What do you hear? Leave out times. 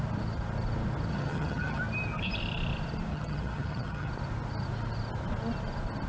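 Outdoor woodland ambience.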